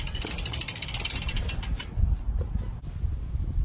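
Bicycle rear hub freewheel ticking rapidly as the wheel coasts, the clicks spreading out as it slows and stopping about two seconds in. A few dull bumps follow.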